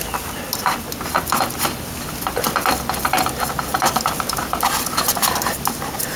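Soft, irregular clicks and scuffs of hands threading a new spin-on oil filter onto a Yamaha FZ6's engine by hand, several small knocks a second.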